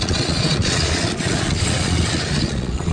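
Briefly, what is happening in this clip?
A woodworking tool rubbing and rasping against wood in irregular strokes, over the steady noise of a running machine.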